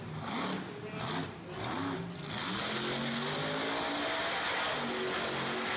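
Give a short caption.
Monster truck engine revving up and down repeatedly.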